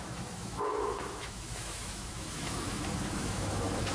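A man's short voiced exhale about a second in, from the effort of a lunge-and-kick exercise. It sits over a steady low room rumble.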